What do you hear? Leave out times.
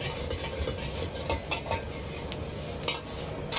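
Wok stir-frying over a high gas flame. The food sizzles in the wok, and a metal ladle scrapes and knocks against the wok in quick, irregular strokes.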